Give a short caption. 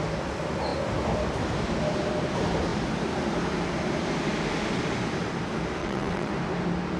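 MTR Kwun Tong Line M-Train running out of the station.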